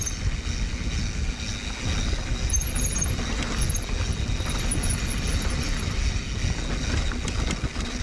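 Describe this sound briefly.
Mountain bike ridden along a dirt trail: a steady rumble of wind and tyre noise with scattered small clicks and rattles from the bike.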